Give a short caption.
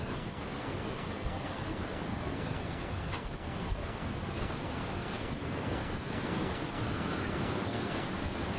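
A swollen, fast-flowing river rushing loudly over rocks, running high and muddy after a night of heavy rain. Above it runs a steady high pulsing chirr, typical of insects, with a few faint bird chirps.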